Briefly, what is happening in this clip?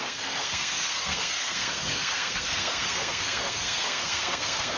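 Hot-water pressure washer spraying its jet onto steel calf pens: a steady hiss of high-pressure spray with uneven spatter as the water strikes the metal panels and the straw-covered ground.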